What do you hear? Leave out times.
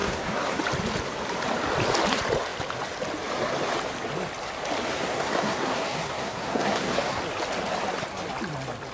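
Shallow river water splashing and sloshing around elephants wading in it, over a steady rushing hiss.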